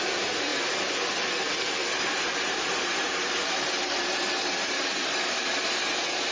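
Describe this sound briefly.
Hand-held hair dryer running steadily as it blows hair dry.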